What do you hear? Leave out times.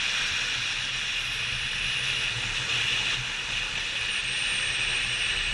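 BMW M5 F90 driven fast on the road: a steady rush of wind and road noise, with the car's V8 running underneath.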